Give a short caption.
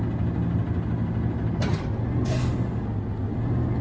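Autocar ACX garbage truck with a Heil Freedom front-loader body maneuvering at low speed, its engine running steadily.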